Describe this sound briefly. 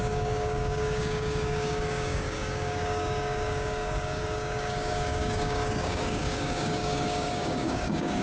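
Electric pressure washer running with a steady motor whine, its high-pressure jet hissing and splashing against a car's body panels and running board.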